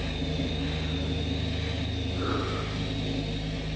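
Sandblasting nozzle firing abrasive under a lot of air pressure: a steady rushing hiss with a thin, steady whistle-like tone above it and a low hum beneath.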